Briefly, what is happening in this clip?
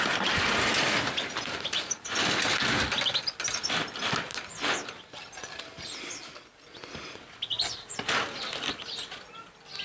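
Goldfinches in an aviary giving short twittering calls and quick trills.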